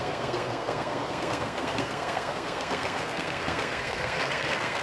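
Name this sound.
model train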